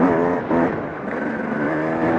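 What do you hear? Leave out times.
Dirt bike engine heard from the rider's helmet camera, its revs rising and falling over and over as it is ridden across rough ground.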